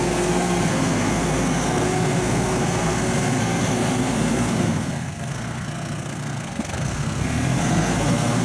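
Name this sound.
tractor engine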